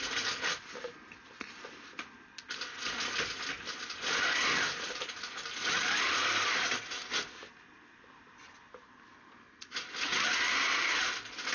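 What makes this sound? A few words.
quilting machine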